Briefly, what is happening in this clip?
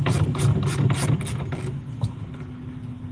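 Metal hand tools clicking and clinking against the boat's steering helm hardware during disassembly.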